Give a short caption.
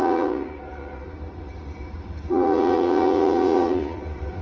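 Diesel freight locomotive sounding its multi-note air horn for a grade crossing: four loud blasts.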